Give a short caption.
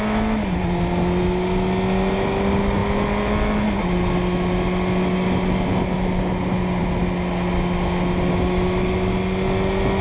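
Suzuki Bandit 600's inline-four engine running on the road.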